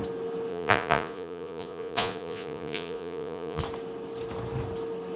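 Kitchen handling noises: a few sharp knocks and clatters, two close together about a second in and more a second or two later, over a steady hum.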